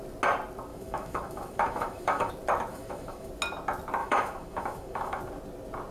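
Silicone spatula scraping and pressing stiff craquelin dough around a glass mixing bowl, gathering it into a ball: a dozen or so irregular scrapes and knocks against the glass, with one brief ringing clink about two-thirds of the way through.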